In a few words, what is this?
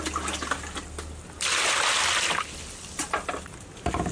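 vegetable chopping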